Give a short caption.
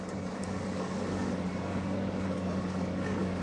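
Forestry harvester, a Komatsu PC300LC-8 carrier with a Pro700 harvester head, with its diesel engine running steadily under hydraulic load while the head fells and processes a pine stem.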